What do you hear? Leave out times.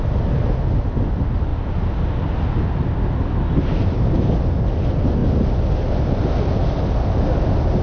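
Steady wind rush and road rumble from a car driving slowly through town streets, with wind buffeting the microphone and the noise heaviest in the low end.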